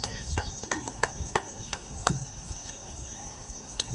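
Insects trilling in a steady high pulsing drone, with several sharp clicks scattered through it over a low rumble.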